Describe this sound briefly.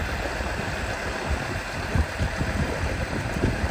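Steady rush of flowing floodwater, with wind gusting on the microphone in uneven low rumbles.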